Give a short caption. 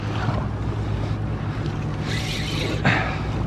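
Water rushing along a kayak hull and wind on the microphone as a hooked jack crevalle tows the kayak. Over it come short bursts of a Shimano Stradic 4000 spinning reel's drag giving line to the running fish.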